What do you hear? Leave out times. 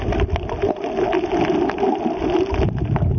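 Underwater water noise picked up by an action camera beneath the surface.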